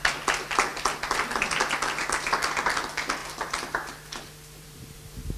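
Small audience applauding, dense clapping for about four to five seconds that thins out and stops. A few low thumps follow near the end.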